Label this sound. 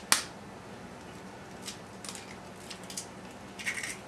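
egg cracking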